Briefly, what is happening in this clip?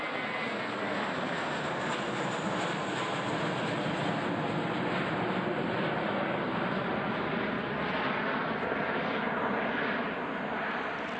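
Airbus A320 jet engines at takeoff power. The sound grows steadily louder as the airliner rolls down the runway and lifts off.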